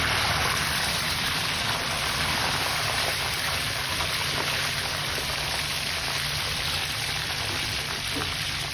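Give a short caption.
Breaded squid rings deep-frying in hot oil: a steady sizzle of bubbling oil.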